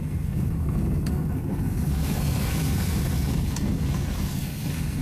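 Car interior noise while driving a wet dirt road: a steady low rumble of engine and tyres, with a hiss that grows about one and a half seconds in and a couple of sharp ticks.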